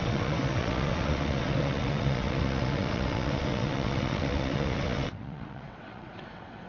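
Steady running noise, with faint high tones, of an ÖBB Class 1116 Taurus electric locomotive standing at the platform with its cooling blowers and converters running. A little over four and a half seconds in it cuts off abruptly to a much quieter open station background.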